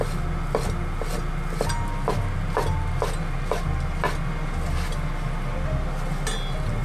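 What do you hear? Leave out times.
Kitchen knife chopping aburaage (thin deep-fried tofu) into strips on a wooden cutting board.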